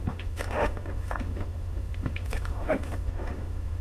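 Close-miked eating sounds of soft cream sponge cake being bitten and chewed: irregular wet smacks and small clicks, with louder squelches just under a second in and again near three seconds.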